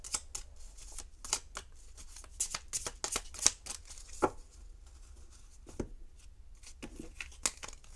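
Deck of tarot cards being shuffled by hand: a quick run of soft card slaps and flicks, busy and louder for the first half, then sparser and quieter.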